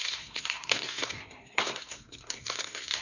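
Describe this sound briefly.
Foil booster pack wrapper crinkling as it is handled, in a run of dense crackles with brief pauses.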